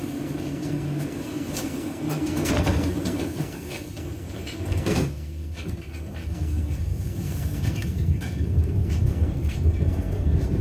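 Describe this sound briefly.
Inside a 71-623-02 low-floor tram under way.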